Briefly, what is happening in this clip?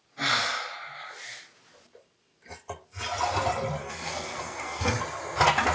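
A toilet flushing.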